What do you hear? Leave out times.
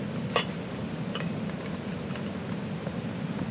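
Backpacking gas canister stove burning steadily under a metal pot of water coming to the boil, with a few light metal clinks from the pot lid being handled.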